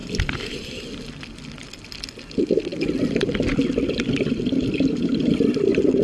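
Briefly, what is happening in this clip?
Scuba diver's exhaled bubbles gurgling out of the regulator underwater: two long exhalations.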